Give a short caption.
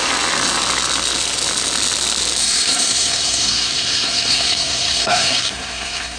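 Teriyaki sauce sizzling as it is poured into a hot cast iron wok of pork and vegetables.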